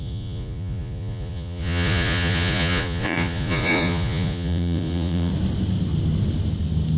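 Freshly poured molten aluminium sizzling in an oiled-sand mould. There is a loud hiss for about a second, then two short sharp knocks, then a fainter hiss that goes on.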